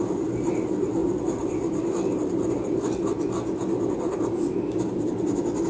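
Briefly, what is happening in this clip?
Asxma glass dip pen's glass nib scratching faintly across sketchbook paper as it writes and draws an ink line, with a few light clicks over a low steady hum.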